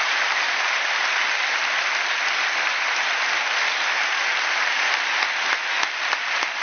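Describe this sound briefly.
An audience in a lecture hall applauding steadily after a talk ends, a dense clapping that starts suddenly and keeps up without a break.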